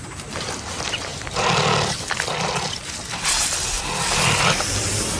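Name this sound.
honey badger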